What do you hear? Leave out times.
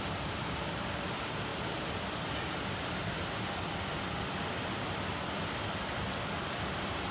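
Mesh-type veneer drying machine running, a steady, even machine hum and hiss with no change in pitch or pace.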